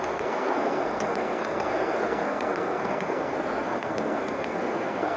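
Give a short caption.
Large-scale (1:29) model passenger cars rolling past close by on garden-railway track, with a steady rumble of metal wheels on rail and sharp clicks as the wheels cross rail joints. The rumble fades as the train moves off.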